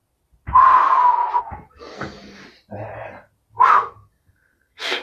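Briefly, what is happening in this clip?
A man's hard breathing from exertion: short, forceful exhales between kettlebell high-pull burpee reps.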